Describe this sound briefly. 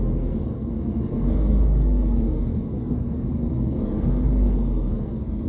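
Car driving, heard from inside the cabin: a steady low rumble of engine and tyre road noise, with a faint fast ticking through the first part.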